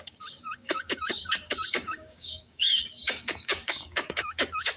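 Rose-ringed parakeet making short chirps and a rapid run of sharp clicks, with one louder call about three seconds in.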